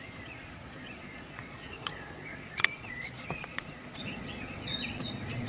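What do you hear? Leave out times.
Scattered birdsong from several small songbirds, with short chirps and trills throughout.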